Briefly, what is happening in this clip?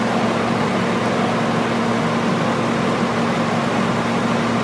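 Steady drone of a diesel pickup idling on a chassis dyno, mixed with the rush of the dyno's big cooling fan; the pitch holds level with no revving.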